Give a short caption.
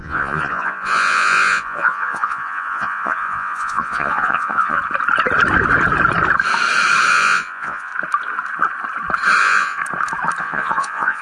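Scuba diver breathing through a regulator underwater.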